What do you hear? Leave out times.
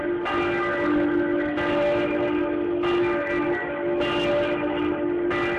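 A church bell rung a slancio, swinging freely in its tower.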